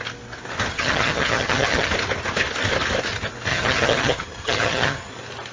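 Electric hand mixer running, its beaters whirring through butter, egg and brown sugar in a plastic bowl. It drops off and quietens near the end.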